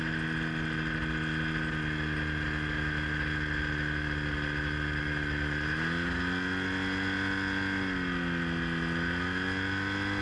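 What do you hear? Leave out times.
Microlight trike's engine and pusher propeller running at low power while taxiing.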